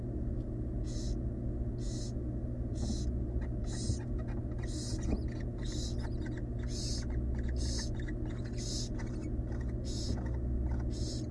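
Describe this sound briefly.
Barn owl nestlings' hissing begging calls.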